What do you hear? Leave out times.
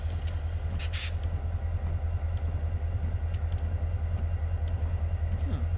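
A diesel freight locomotive and its train run past at close range, with a steady low engine rumble.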